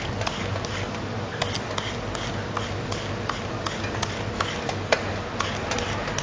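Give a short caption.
Blade strokes shredding a peeled green papaya by hand.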